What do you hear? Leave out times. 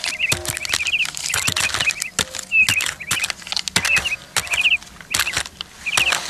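Wrapped Cadbury Dairy Milk chocolate bars dropping onto a pile in a quick run of sharp clattering knocks.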